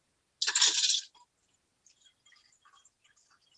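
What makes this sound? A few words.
cocktail shaker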